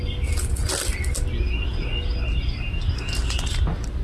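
Blue painter's tape being peeled off a painted boat hull in short crackling rips, the loudest about half a second in.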